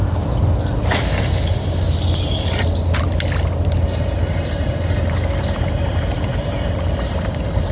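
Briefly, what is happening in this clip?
Bounty Hunter Turbo Buzz buzzbait lure gurgling and splashing as it is retrieved across the water's surface.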